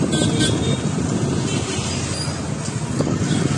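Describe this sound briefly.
Steady motorbike engine and traffic noise on a busy street, with vehicle horns beeping.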